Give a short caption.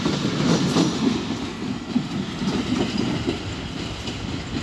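Sagordari Express passenger coaches rolling past close by, wheels clattering over the rail joints.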